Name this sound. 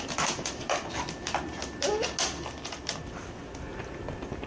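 dog claws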